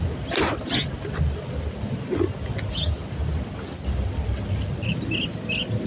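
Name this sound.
bird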